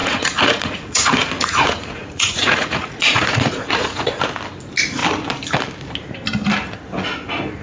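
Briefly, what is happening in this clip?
Close-miked chewing of spicy Korean instant noodles.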